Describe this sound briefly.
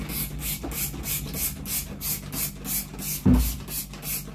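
Kitchen cleaning: scattered clicks and knocks.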